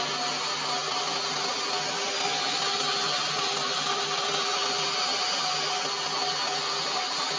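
Electric stand mixer running steadily, its beater whirring through eggs and sugar in a stainless steel bowl. It gets slightly louder about two and a half seconds in.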